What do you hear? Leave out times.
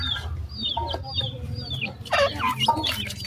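Young francolin (teetar) chicks calling with many short, high cheeps while they peck and scratch through soil for feed, with scattered dry clicks and scrapes of soil.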